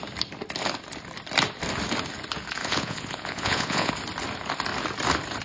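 Paper and plastic parcel packaging crinkling and rustling as it is unwrapped by hand, in an irregular run of crackles, the loudest about a second in.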